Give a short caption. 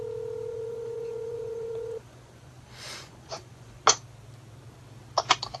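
Phone ringback tone through a mobile phone's speaker.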